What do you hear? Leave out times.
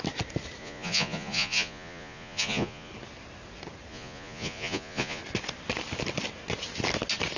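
Tarot cards being shuffled and handled: a scatter of soft, irregular snaps and clicks.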